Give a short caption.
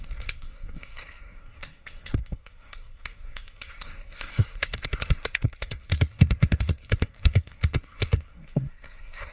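Paintball fire: sharp pops from paintball markers shooting, with balls smacking into the wooden bunker.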